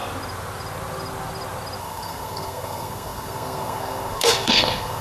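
A carbon compound bow, the Diamond Archery Deploy SB, shot with a wrist release: a sharp snap of the string about four seconds in, followed about a quarter second later by a second sharp smack as the arrow strikes the target.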